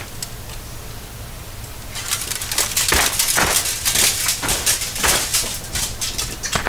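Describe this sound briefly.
Irregular clicks and knocks in a small, echoey room.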